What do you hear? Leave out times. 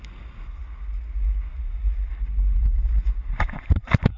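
Wind buffeting an action camera's microphone, a deep rumble with gusts.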